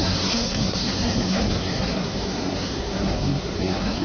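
Railway coaches rolling past close by on jointed track, with a steady rumble and wheels clicking over the rail joints.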